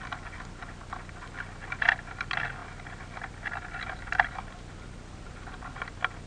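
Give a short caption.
Bullfinches and siskins pecking and cracking sunflower seeds on a wooden feeder tray: a faint, irregular run of small clicks and crunches.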